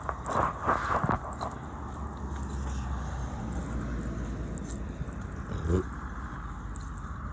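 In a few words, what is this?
phone handling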